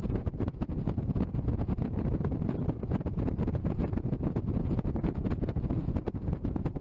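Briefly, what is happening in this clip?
Loud, steady wind buffeting and road noise in the open cockpit of a Honda S2000 roadster cruising at highway speed with the top down.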